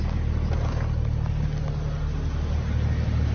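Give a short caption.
A 2012 BMW 335i's 3.0-litre turbocharged straight-six idling with a steady low hum.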